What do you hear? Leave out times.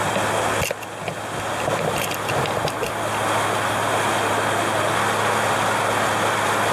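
Sightseeing cruise boat under way: a steady low engine hum beneath the rush of wind and water over the open deck.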